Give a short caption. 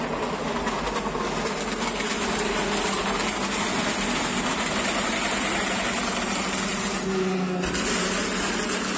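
GT1 race cars running on the wet circuit, heard from the grandstand through a phone microphone as a steady wash of engine noise.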